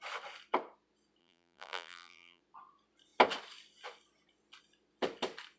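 Crisped rice cereal treat mixture crunching and crackling in several short bursts as hands squeeze and pat it into shape, with a sharp knock about three and a half seconds in and two quick knocks near the end.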